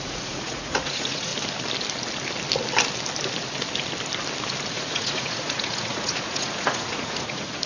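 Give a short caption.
Breaded croquettes deep-frying in a vat of hot oil: a steady, crackling sizzle throughout, with occasional sharp clicks and knocks.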